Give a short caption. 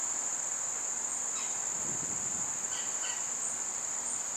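Crickets trilling steadily in a continuous high-pitched chorus, with a few brief high chirps cutting through it now and then.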